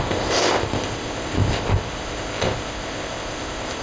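Four or five scattered clicks and knocks from the plastic keys of a 1969 PIKO dat educational computer being pressed and set, with a brief rustle near the start.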